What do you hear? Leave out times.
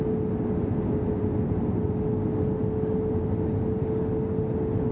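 Airbus A320 cabin noise from a window seat by the wing in flight: a loud, steady roar of jet engines and airflow.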